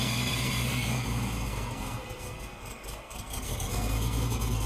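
A car engine running with a low, steady rumble that weakens around the middle and builds back up.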